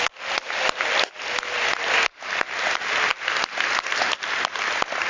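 A large audience applauding, with one person's claps, about three a second, standing out sharp and loud above the crowd's clapping.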